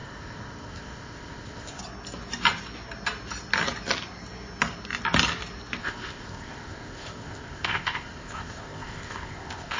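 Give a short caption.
Light, scattered clicks, clinks and handling noises of a raw turkey wing being worked apart by hand on a plastic cutting board, with metal bangles clinking at the wrist.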